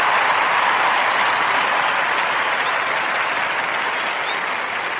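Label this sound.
applause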